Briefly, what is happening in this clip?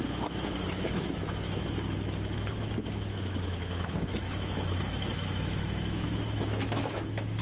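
Four-wheel-drive engines running at low revs, a steady drone whose pitch steps up and down as the throttle is eased on and off while crawling over a rocky track.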